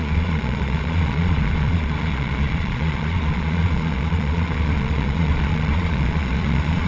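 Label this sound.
motorcycle engine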